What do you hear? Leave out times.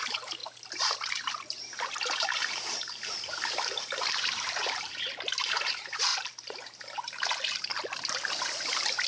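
Shoal of tambaqui feeding at the surface of a fish pond: a continuous, irregular patter of many small splashes as the fish churn the water.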